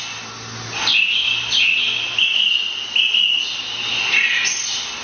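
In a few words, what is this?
animal calls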